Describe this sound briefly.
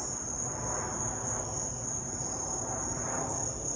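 Jet airliner passing overhead, its engine rumble with a faint, slowly falling whine gradually fading.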